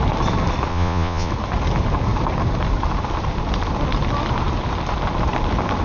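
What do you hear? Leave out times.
Bicycle ridden over a gravel path, heard from a camera mounted on the bike: tyres crunching on gravel and the bike rattling with many small knocks, over a steady low rumble of wind on the microphone.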